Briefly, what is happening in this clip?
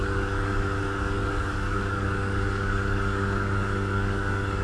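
Steady drone of a skydiving jump plane's engines heard from inside the cabin.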